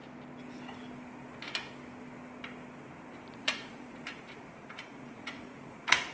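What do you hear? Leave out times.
A handful of sharp clicks and taps from metal and plastic parts being handled inside an HP EliteDesk desktop's steel case.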